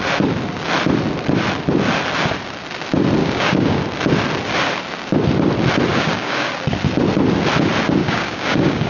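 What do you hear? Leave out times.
Fireworks display.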